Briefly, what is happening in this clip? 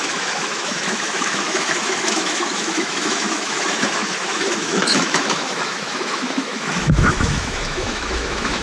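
Shallow creek trickling steadily over rocks.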